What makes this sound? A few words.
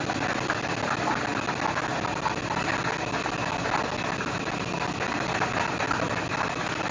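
lottery machine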